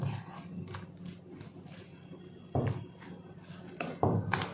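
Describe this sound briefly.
A metal spoon stirring a thick, wet mixture in a bowl: soft scraping with irregular clinks and knocks of the spoon against the bowl.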